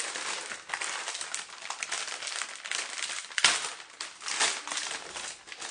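Packaging rustling and crinkling as a graphics card is lifted out of its box, with a sharp click about three and a half seconds in.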